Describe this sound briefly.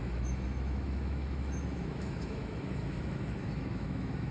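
Street traffic: a heavy truck's engine running as it pulls away, with cars and a motorbike driving past, a steady low rumble throughout.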